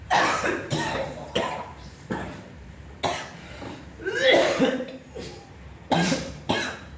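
A man coughing hard in a string of short, harsh coughs, with a longer strained vocal cry about halfway through.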